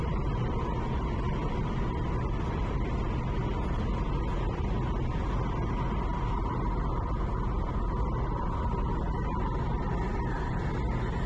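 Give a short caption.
MTR Tuen Ma line IKK-Train running at steady speed, heard from inside the car: a loud, even rumble of wheels on rail with a steady high hum over it.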